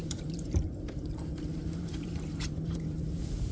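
Water lapping and dripping at the side of a small fishing boat, over a steady low hum that fades out about three seconds in, with a few light knocks.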